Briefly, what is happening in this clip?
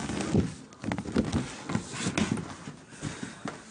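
A clear plastic sheet is slid out of a cardboard shoe box and handled.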